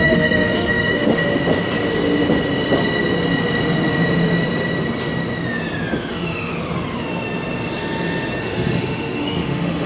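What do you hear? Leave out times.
Metro-North electric commuter train pulling into a station: wheels clacking over rail joints.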